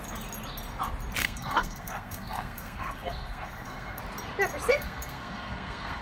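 Bluetick coonhound giving a string of short, high whining cries, with two louder ones near the end.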